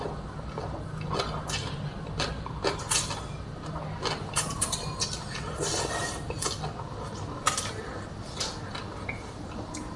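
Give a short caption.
Close-up eating sounds: rice vermicelli noodles slurped and chewed, with a fork clinking and scraping on the plate in many short sharp ticks.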